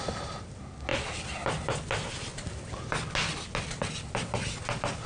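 Chalk writing on a blackboard: a quick run of sharp taps and short scrapes as letters are stroked out, starting about a second in.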